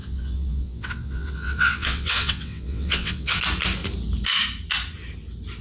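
Sig P365 slide and frame being fitted together by hand: a run of sharp metal clicks and snaps, a few around two seconds in and a quicker cluster between three and five seconds, one of them a slightly longer slide-like scrape.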